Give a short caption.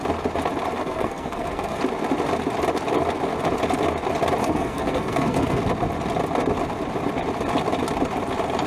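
Heavy thunderstorm rain drumming hard on an RV's roof and windows, heard from inside as a dense, steady, rapid patter.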